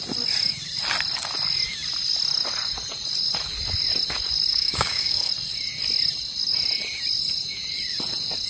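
Crickets chirping in a steady high trill, with a few scattered short clicks.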